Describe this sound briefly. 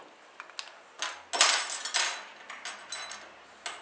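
Small metal fly-tying tools, scissors among them, being picked up and handled: scattered clicks and clinks.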